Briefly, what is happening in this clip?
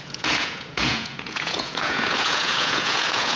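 Handling noise from firework packaging.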